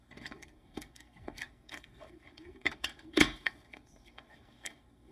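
Irregular clicks and knocks of an 18650 lithium-ion cell being pressed into its battery holder inside a metal Altoids tin, the loudest knock about three and a half seconds in.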